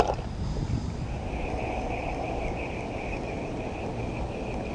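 A Shimano Rarenium 2500 spinning reel cranked steadily to retrieve a surface lure, giving a steady, slightly wavering whine. Two sharp clicks come at the very start.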